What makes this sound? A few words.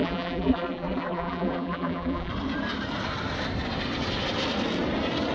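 jet aircraft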